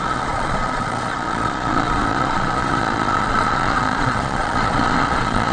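Small single-cylinder commuter motorcycle engine running steadily while riding at low speed through town, with road noise and a steady high-pitched whine over it.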